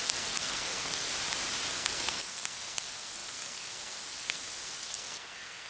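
Dense, steady hiss of rain falling in woodland, sped up eightfold so that it sounds like static. It steps down in loudness twice, about two and a half seconds in and again about five seconds in.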